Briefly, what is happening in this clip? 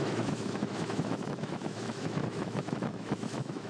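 Wind buffeting the microphone in gusts over the steady hum of a small motorboat's engine underway.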